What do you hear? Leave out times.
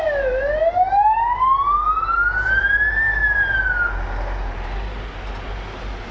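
Wailing sirens of a passing National Guard truck convoy, slowly rising and falling in pitch.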